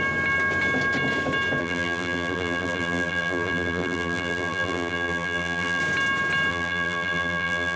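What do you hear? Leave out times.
Freight train cars rolling steadily past at close range, with several steady high-pitched squealing tones held throughout over the running noise of the wheels and cars.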